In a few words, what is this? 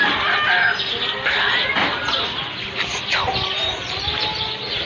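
chicken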